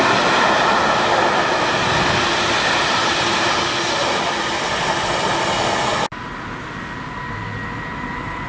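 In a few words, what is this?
freight train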